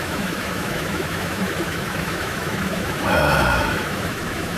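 Steady rushing of a shallow mountain stream over rocks. About three seconds in, a man lets out a short breathy "ah" after a sip of the cold water.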